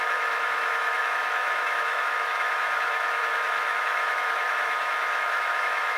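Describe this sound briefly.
Milling machine running steadily with a drill bit in its chuck cutting into a metal plate clamped to the table. A constant whine made of several steady tones.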